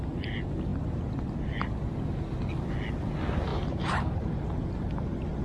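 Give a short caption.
Steady low rumble of wind and rain on a body-worn microphone.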